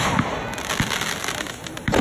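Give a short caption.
Consumer fireworks going off: an irregular, continuous run of sharp bangs and crackles.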